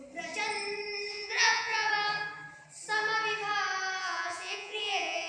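A boy singing solo and unaccompanied, in three long phrases with sliding, held notes after a brief pause at the start.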